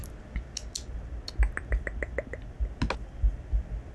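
Computer mouse and keyboard clicks: scattered single clicks, with a quick run of about seven taps in the middle.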